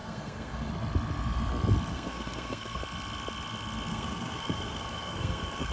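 Wind buffeting the microphone in uneven low rumbles. From about one and a half seconds in, a steady machine whine runs under it, from equipment on the roof.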